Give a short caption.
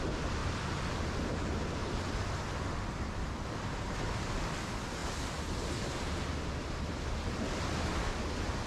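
Ocean surf washing onto a sandy beach, a steady rushing that swells now and then as waves break, with wind rumbling on the microphone.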